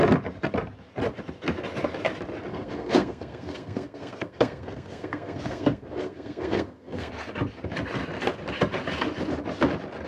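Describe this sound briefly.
A large cardboard box being folded shut and wrapped in paper by hand: irregular crackling, crinkling and scraping of cardboard and paper.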